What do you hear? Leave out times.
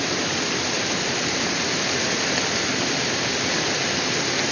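Steady rain falling on open countryside vegetation, an even hiss without a break.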